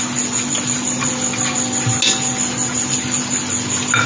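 Onions and spices frying softly in ghee in an aluminium pressure cooker, with a spoon and plate clinking against the pot: one sharp clink about two seconds in and a ringing knock near the end.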